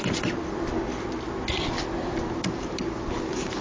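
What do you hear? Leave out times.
Willcox & Gibbs hand-crank chain-stitch sewing machine stitching denim.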